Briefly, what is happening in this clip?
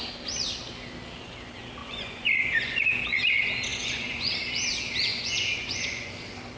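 Birds chirping.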